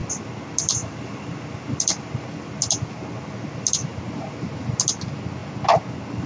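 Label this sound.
computer mouse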